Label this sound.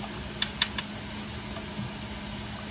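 ladle and jars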